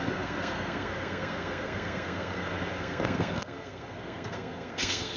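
A steady rushing noise, with a thump just before it, stops suddenly a little past halfway. Near the end the M7 railcar's toilet flushes, water rushing and swirling into its stainless-steel bowl with a faint whistle.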